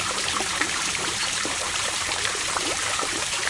Reinhardswald, Rundweg Nr 6 von Schneiders Baum Wasserbecken
gemeindefreies Gebiet, Germany, 2 October, ~16:00